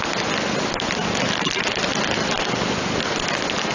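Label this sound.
cats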